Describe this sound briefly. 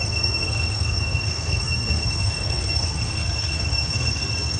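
A steady, unbroken high-pitched insect drone over a constant low rumble.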